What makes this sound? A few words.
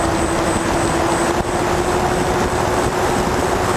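RC plane motor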